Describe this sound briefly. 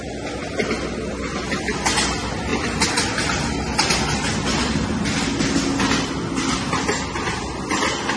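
A passing train.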